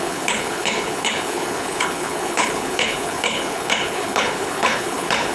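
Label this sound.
hammer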